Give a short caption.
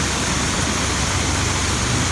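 Small mountain spring cascading down over rocks: a steady rushing splash of running water.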